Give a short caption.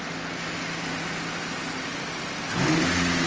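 Turbocharged Honda K24 four-cylinder engine in a Nissan Silvia S15 running on a chassis dyno.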